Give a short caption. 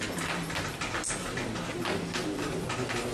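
Chalk writing on a blackboard: a run of irregular short, sharp taps and scratches as the chalk strikes and drags across the board, over a faint low murmur.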